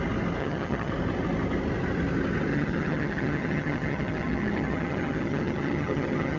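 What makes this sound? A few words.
diesel engine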